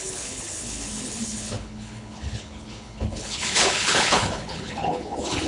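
Kitchen tap running into the sink as dishes and a metal pot are rinsed, loudest about three and a half seconds in, with light knocks of the pot against the sink.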